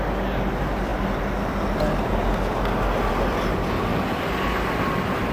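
Road traffic with a semi-truck going by: steady engine and tyre noise.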